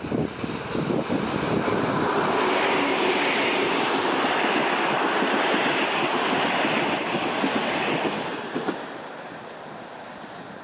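A V/Line diesel locomotive and its passenger carriages pass close by on the rails, loud for several seconds as the carriages roll past, then fading away about three-quarters of the way through.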